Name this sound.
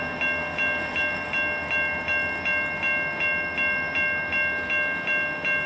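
crossing bell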